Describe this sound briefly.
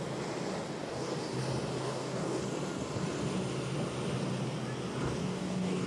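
Outboard-powered motorboat running fast through choppy water.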